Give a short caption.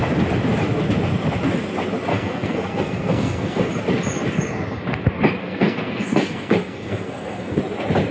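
Passenger train coaches passing close alongside, with a steady rushing noise and the wheels clattering over rail joints in irregular clicks.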